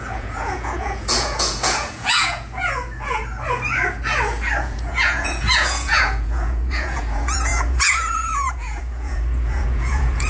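A 20-day-old Labrador puppy whining and yelping in short, repeated high-pitched cries, with one louder yelp about eight seconds in. A steady low hum runs underneath.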